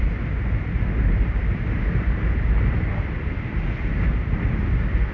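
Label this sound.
wind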